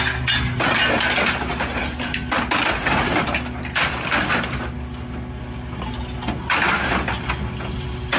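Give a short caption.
McNeilus rear-loader garbage truck taking on a load of bulky junk: repeated clattering, cracking crashes as items are thrown into the hopper and break, over the engine's steady idle.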